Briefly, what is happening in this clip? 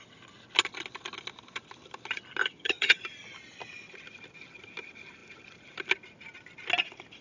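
Dishes and utensils clinking and knocking in a kitchen sink during washing up: scattered sharp clinks, thickest in two busy stretches.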